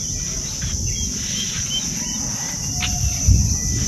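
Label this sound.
insects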